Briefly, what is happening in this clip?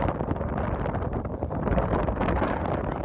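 Strong wind buffeting a phone's microphone: a loud, continuous, gusting rush heaviest in the low end, with a few brief crackles.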